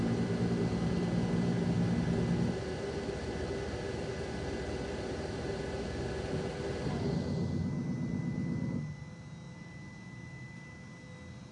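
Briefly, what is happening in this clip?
Steady hum of machine-shop motors.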